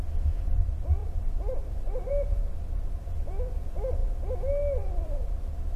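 Barred owl hooting two phrases of rising and falling notes, the second ending in a longer drawn-out hoot that falls away, with wind rumbling on the microphone throughout.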